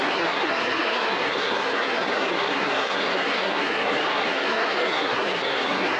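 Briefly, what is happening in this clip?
Steady, even rush of running creek water.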